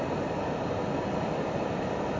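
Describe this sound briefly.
EMD GP38 diesel-electric locomotive standing and idling: a steady, even rumble with no change in pitch or level.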